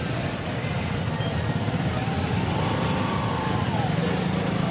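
Many motorcycle engines running together at low speed in a dense procession, a steady low rumble.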